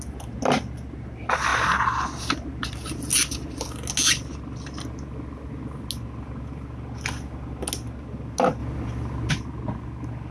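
Folding metal karambit knives being handled: a string of sharp metallic clicks and clacks, with a short scraping rustle about one and a half seconds in. The later clacks, the loudest near the end, come as the knives are laid down on a wooden desk.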